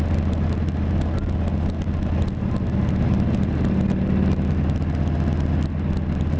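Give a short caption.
Harley-Davidson touring bagger's V-twin engine running at a steady cruise, mixed with a rush of wind and road noise from riding.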